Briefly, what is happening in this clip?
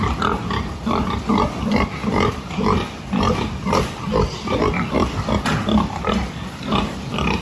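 A group of young pigs grunting in a pen.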